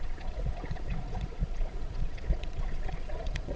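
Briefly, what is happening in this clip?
Muffled underwater sound from a camera held just below the surface.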